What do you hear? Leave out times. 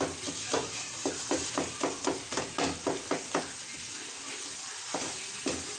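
Wooden spoon stirring carrot halwa frying in ghee in a metal pot, breaking up and mixing in khoya.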